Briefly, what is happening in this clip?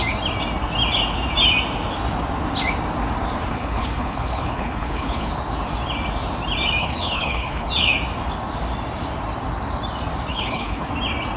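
Several birds chirping and singing: sharp down-slurred calls and quick runs of short notes, over a steady low background rumble.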